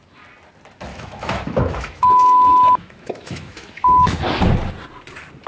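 Two loud, steady censor bleeps, one lasting about three-quarters of a second and a shorter one a second later, set over loud knocking and jostling noise.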